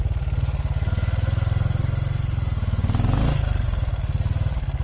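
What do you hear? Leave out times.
Engine of a vintage Moto Guzzi trials motorcycle running under a rider's throttle.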